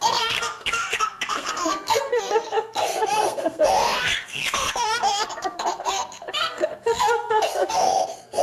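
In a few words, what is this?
baby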